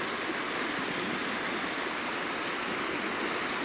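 Steady rush of river water running.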